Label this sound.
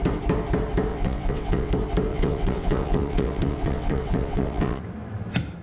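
hammer on anvil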